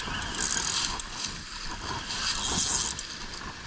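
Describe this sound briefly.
Spinning reel being cranked steadily, its gears turning under the load of a hooked red drum, with wind buffeting the microphone and surf washing behind.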